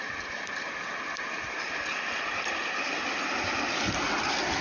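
Electric tender drive of a gauge 3 garden-railway locomotive, twin 365 motors through a gear train, whirring steadily and growing louder as the train comes closer. Three light clicks in the first half.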